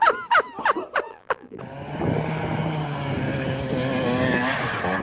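A person laughing in quick repeated bursts, then a motor scooter's small engine running steadily for about three and a half seconds.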